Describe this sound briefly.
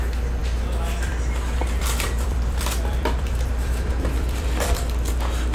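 Foil trading-card packs crinkling and rustling as they are lifted out of an opened cardboard retail box, with scattered short crackles and cardboard scrapes over a steady low hum.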